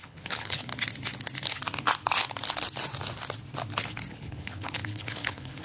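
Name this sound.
candy wrapper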